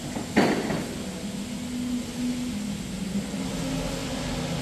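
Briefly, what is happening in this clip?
Steady hum of running factory machinery.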